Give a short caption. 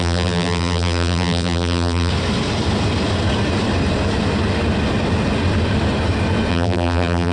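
Norfolk Southern diesel locomotive running as it pulls a double-stack intermodal train past.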